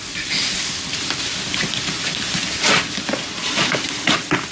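Soft footsteps as a man crosses a small room to a door, with a few light clicks near the end as he reaches the door.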